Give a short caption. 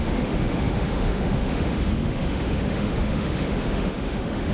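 Floodwater pouring through a dam's open spillway gates in a loud, steady rush.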